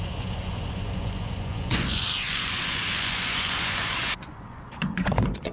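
Air hose inflating a truck tyre through a chuck on the valve stem, with a steady hum and hiss of air. A louder hiss starts about two seconds in and cuts off suddenly a little after four seconds, followed by a few clicks and knocks.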